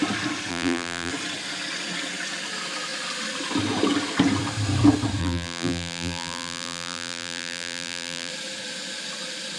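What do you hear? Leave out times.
Toilet flushing with its tank lid off: water rushes from the tank into the bowl.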